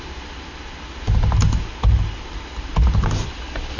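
A few scattered keystrokes on a computer keyboard, starting about a second in after a quiet stretch.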